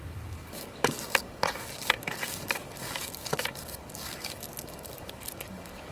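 Hands scooping and squeezing a moist, crumbly filling of crushed walnuts and grated onion, with a run of sharp crackling clicks and squelches about one to three and a half seconds in.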